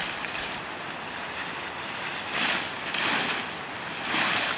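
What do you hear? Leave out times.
Leafy fodder branches rustling and swishing as they are cut and handled.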